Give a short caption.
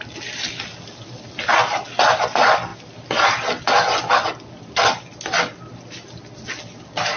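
Spoon stirring saucy macaroni and ground beef in a frying pan.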